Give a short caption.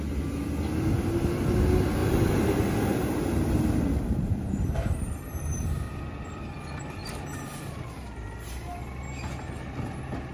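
Diesel engine of a Mack garbage truck with a side-loading arm, growing louder as it drives up.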